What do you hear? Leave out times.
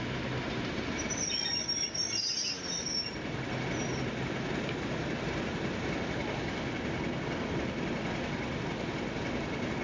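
Class 31 diesel locomotive rolling slowly into the platform and coming to a stand, its engine running steadily.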